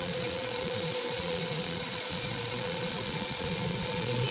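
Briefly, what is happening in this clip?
Electric motor and exposed gear train of a three-roll plate bending machine running steadily as its rollers curve a steel strip: a constant hum with a faint high whine over a low rumble.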